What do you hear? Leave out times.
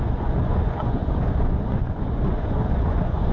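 Steady, loud wind noise buffeting the camera's microphone as a road bike is ridden at speed.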